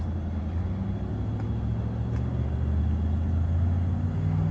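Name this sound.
truck engine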